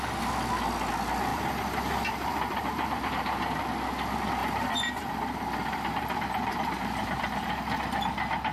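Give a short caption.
Diesel engine of a Shantui DH17C2 bulldozer running while it works, a steady fast throb.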